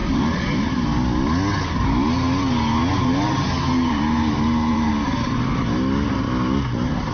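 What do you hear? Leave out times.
Off-road vehicle engine running hard.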